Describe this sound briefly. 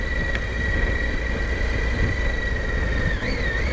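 Motorcycle being ridden: engine and road noise over a heavy low rumble.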